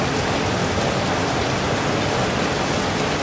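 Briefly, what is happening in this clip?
Moderate rain falling steadily, an even hiss of many drops that doesn't change in strength.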